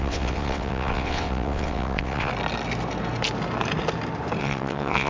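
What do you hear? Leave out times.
City street traffic noise.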